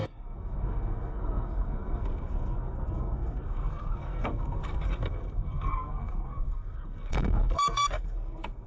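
Steady road and engine rumble of a car driving on a highway. About seven and a half seconds in come two short blasts of a car horn.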